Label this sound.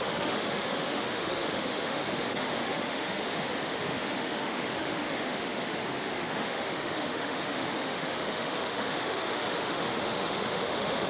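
ocean waves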